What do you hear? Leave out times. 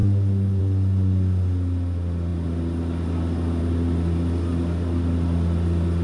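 Cabin drone of a de Havilland Canada DHC-6-300 Twin Otter's two Pratt & Whitney PT6A turboprops in the climb: a loud, steady low propeller hum.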